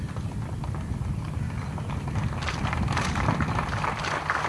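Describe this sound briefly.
Audience applauding as an award is presented, swelling and fading in waves.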